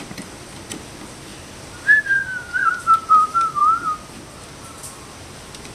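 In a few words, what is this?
whistling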